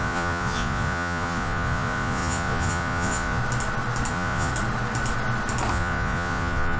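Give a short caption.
Irregular clicks of a computer mouse and keyboard as list items are Ctrl-clicked to select them, over a faint steady electrical hum.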